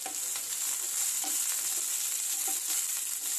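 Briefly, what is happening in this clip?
Chopped onion, capsicum and green chillies sizzling in oil in a nonstick frying pan while a wooden spatula stirs them, with many short clicks and scrapes of the spatula against the pan.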